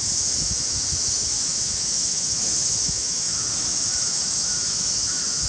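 Steady high-pitched chorus of summer insects, with irregular low rumbles underneath.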